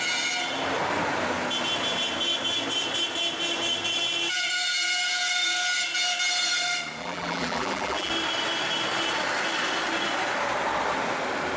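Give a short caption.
Horns of off-road trial trucks honking again and again, in long blasts and runs of quick toots, over the engines of the trucks driving past.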